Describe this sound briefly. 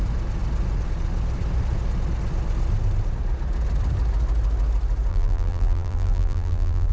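Single-engine piston airplane engine idling on the ground moments after start-up, propeller turning; a steady low drone heard from inside the cockpit.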